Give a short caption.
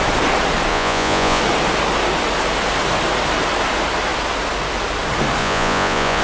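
Ocean surf breaking on a beach.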